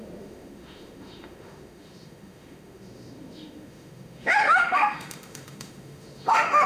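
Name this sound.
dog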